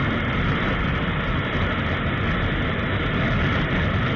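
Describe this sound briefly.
Honda CBR1000RR's inline-four engine under way.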